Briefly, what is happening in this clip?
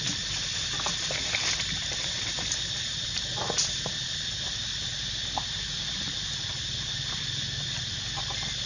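Insects chirring in a steady high-pitched drone, with a few sharp clicks and snaps scattered through it.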